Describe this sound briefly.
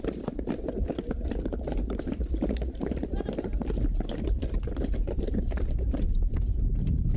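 A crowd walking along a paved street: many footsteps overlapping irregularly, with the walkers' voices mixed in.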